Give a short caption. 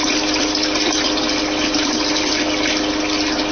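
Water running through a small cleanup sluice, fed by a pump that hums steadily.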